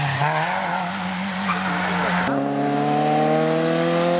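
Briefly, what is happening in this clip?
Race car engines revving hard on a hillclimb, their pitch repeatedly climbing as they accelerate and dropping at each gear change or lift.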